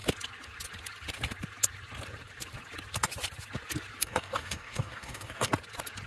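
LEGO bricks being snapped together and set down on a tabletop: irregular sharp plastic clicks and clatters, several a second.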